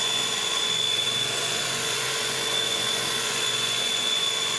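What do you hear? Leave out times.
Electric hand mixer running at a steady speed, a high, even whine as its beaters whir through sugar, oil and eggs being creamed into cake batter.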